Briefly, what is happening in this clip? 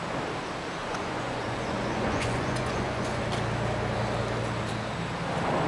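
Tent poles clicking a few times as their sections are handled and fitted, over a steady outdoor hiss.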